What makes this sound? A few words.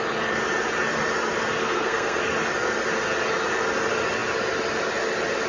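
hair dryer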